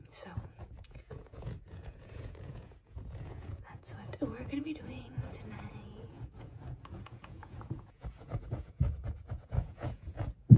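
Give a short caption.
Unintelligible whispering and soft mouth sounds, mixed with scattered light knocks, thuds and rustling of cloth and handling as she shifts around on a shaggy rug.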